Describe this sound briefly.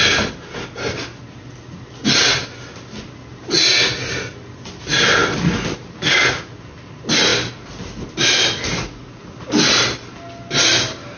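A man breathing hard and forcefully from the exertion of a burpee and kettlebell swing and squat circuit.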